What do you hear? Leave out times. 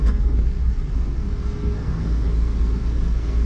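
Low, steady road rumble of a car heard from inside the cabin while driving on wet streets.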